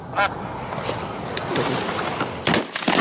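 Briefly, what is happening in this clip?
A flock of Canada geese honking, many calls overlapping in a dense chorus; after a cut, a few separate single honks.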